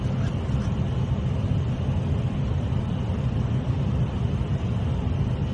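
Steady low rush of noise inside an airliner's flight deck on approach to land: airflow and engines heard through the cockpit, with no distinct events.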